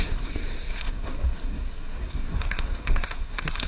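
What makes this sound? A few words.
airsoft gun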